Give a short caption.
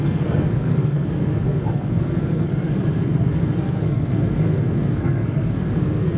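Steady cabin noise of a Boeing 777 on approach, heard inside the cabin over the wing: its General Electric GE90-85B turbofan engines and the airflow make a constant low rumble, with faint steady high tones above it.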